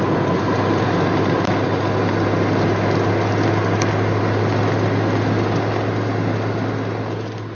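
A car running, heard from inside it: a steady low hum under a hiss, starting suddenly and fading out near the end.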